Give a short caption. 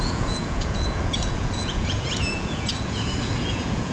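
Small birds chirping.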